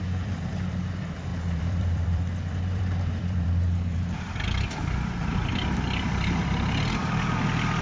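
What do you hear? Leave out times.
Kubota RT120 diesel engine of a tracked rice-sack carrier converted from a harvester, running steadily as the machine crawls along under load.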